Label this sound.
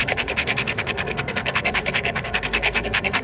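scratch-off ticket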